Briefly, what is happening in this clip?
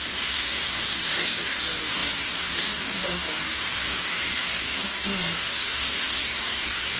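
Vegetables sizzling and steaming in a hot stainless-steel Saladmaster electric skillet, cooked with no oil: a steady hiss.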